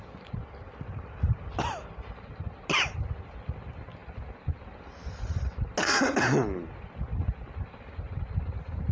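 A person coughing or clearing the throat once, about five and a half seconds in, loud and rough. Two short sharp sounds come before it, and a low rumble runs underneath.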